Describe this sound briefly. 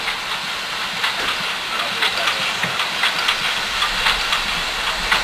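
Steam locomotives, a GWR Large Prairie 2-6-2 tank leading a Manor class 4-6-0, approaching slowly, heard as a faint run of irregular clicks and knocks.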